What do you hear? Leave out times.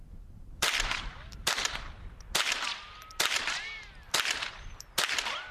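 Henry AR-7 semi-automatic .22 LR rifle firing Federal Auto Match rounds.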